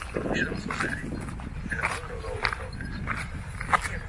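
Indistinct talking over a low rumble of wind noise.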